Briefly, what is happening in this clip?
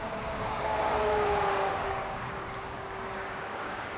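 Heavy truck passing at speed.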